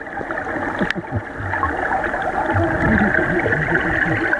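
Muffled, steady rush of churning water with a constant bubbling and gurgling, heard underwater beneath a waterfall.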